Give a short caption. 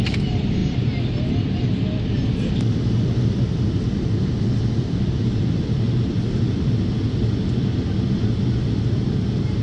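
Steady low drone of a jet airliner's engines and rushing airflow, heard from inside the passenger cabin during the descent to land.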